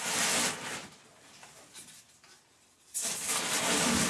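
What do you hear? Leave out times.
Brown packing paper rustling and crinkling as it is pulled out of a cardboard shipping box, in several bursts.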